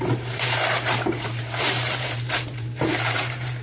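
Gift wrapping paper crinkling and tearing in irregular bursts as a present is unwrapped.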